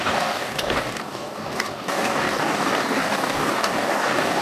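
Canned green peas tipped into a pan of pork menudo stew. About two seconds in this gives way to the stew simmering: a steady bubbling with many small pops.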